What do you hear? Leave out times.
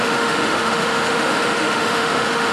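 1956 Herbert No. 4 capstan lathe running steadily under power: an even mechanical hum carrying several fixed tones, with no change in speed.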